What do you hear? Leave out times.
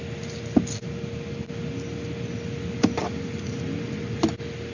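A steady low mechanical hum with a constant faint tone through it, and a few short light clicks and rustles as hair bundles are handled.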